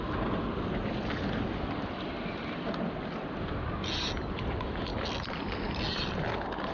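Steady low rumble of wind buffeting the camera's microphone beside the water, with a few short scratchy rustles and clicks of the spinning reel and rod being handled from about halfway through.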